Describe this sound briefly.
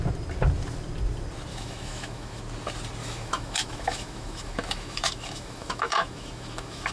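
A wooden cutting board and a kitchen knife being handled and set down on a wooden table: scattered light clicks and knocks of wood and metal.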